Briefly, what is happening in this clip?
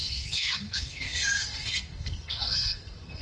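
Long-tailed macaques squealing.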